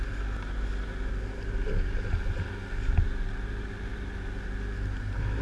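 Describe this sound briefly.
Yamaha snowmobile engine idling with a few knocks.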